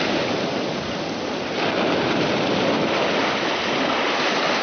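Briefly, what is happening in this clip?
Waves breaking on the shore.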